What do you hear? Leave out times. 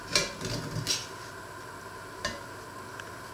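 Long kitchen knife cutting a crusty loaf inside a cast-iron pot.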